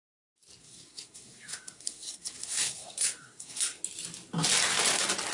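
Polythene piping bag crinkling and rustling as it is handled, with faint scattered clicks. It begins after a moment of silence and turns louder and denser about four seconds in.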